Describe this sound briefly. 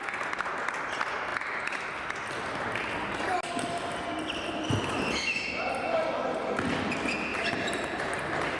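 Table tennis rallies in a large hall: the plastic ball clicks off bats and table again and again, over a steady background of voices and play from nearby tables.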